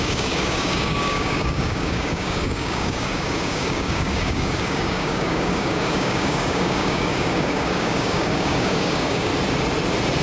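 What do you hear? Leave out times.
Airbus A350-900's Rolls-Royce Trent XWB jet engines running at taxi power: a steady jet roar.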